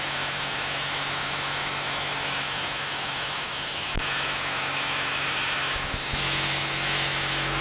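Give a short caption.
Vacuum cleaner running loudly and steadily, its suction driving a one-cylinder Lego vacuum engine.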